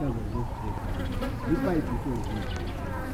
Sebungwe River Mouth, Simatelele, Binga, Zimbabwe - Ambience near the new fish pond
Ambience at our arrival near the new fish pond build by the Tuligwazye Women's Group. Zubo Trust has been supporting the women in this new project.